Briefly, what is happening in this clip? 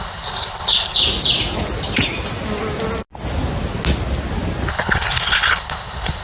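A knife cutting and peeling vegetables by hand, potato and onion, over a cup: a few sharp clicks.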